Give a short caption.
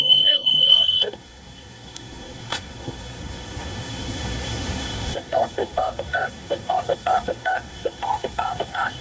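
Uniden DXAI388-2 cordless phone dialing out through a phone line simulator to check that its numbers dial correctly.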